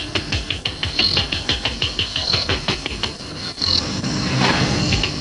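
A man calling a tame bat with a fast run of clicking mouth sounds, about six a second, broken by a short high squeak roughly every second and a half, with a brief hiss near the end.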